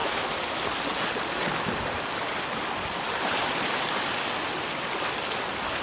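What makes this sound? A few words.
sea waves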